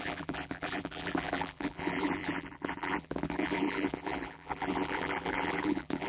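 Marker tip scratching on paper in fast back-and-forth colouring strokes, starting after a brief pause at the very beginning.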